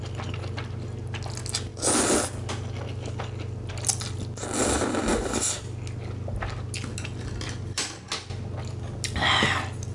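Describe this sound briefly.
Close-miked eating: wet mouth clicks and chewing, broken by several long slurps of glass noodles, over a steady low hum.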